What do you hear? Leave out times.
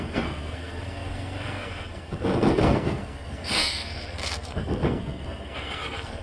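Motorcycle engine idling steadily while a person coughs close to a bare helmet microphone, its dead cat windscreen lost. Several loud coughs and breaths stand out.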